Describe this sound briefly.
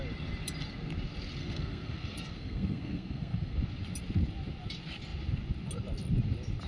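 Low steady rumble with faint voices of people talking, and a few light clicks.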